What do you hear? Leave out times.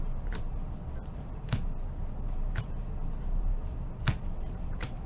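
Baseball trading cards being flipped one by one through a stack held in gloved hands.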